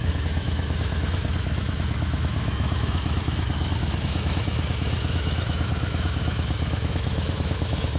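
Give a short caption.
2000 Harley-Davidson Night Train's Twin Cam 88B V-twin engine idling steadily.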